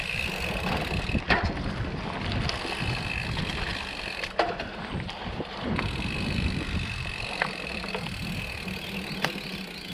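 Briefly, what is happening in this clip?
Mountain bike rolling down a dirt singletrack: wind buffeting the microphone and the tyres rumbling over the ground, with frequent knocks and rattles from the bike over bumps.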